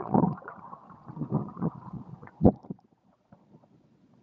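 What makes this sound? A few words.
water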